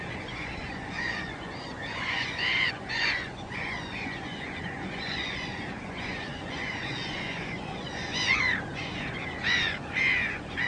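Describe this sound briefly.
A mixed waterbird flock of Chilean flamingos and gulls calling.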